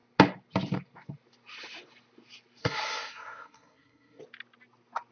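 Hands handling a cardboard trading-card hobby box and cards on a wooden table: a few sharp knocks and taps early, then rustling and a scraping slide as the box is moved.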